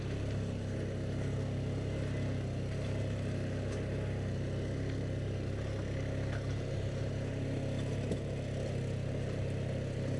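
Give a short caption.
ATV engine running steadily as the machine rides along at an even pace.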